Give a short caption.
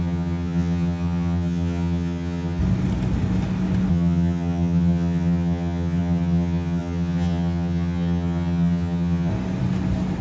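Cabin noise of an Embraer E175 regional jet taxiing: a steady hum from its GE CF34 turbofans at taxi power over a low rumble, with a fainter constant tone above.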